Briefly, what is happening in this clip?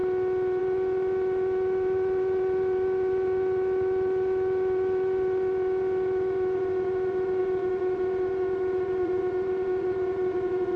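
Piper Sport's Rotax 912 engine and propeller droning steadily in the cockpit, with the pitch sinking slightly as power comes back on the approach.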